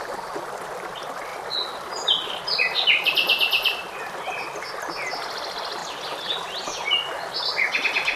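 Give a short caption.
Birds chirping in short, rapid trills over a steady rushing hiss.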